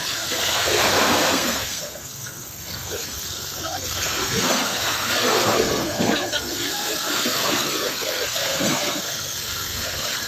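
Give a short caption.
Small waves breaking and washing up a sandy beach.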